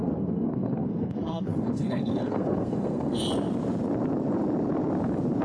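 Steady wind buffeting on the microphone of a camera riding in the open along a road, over road noise, with a short high-pitched tone about three seconds in.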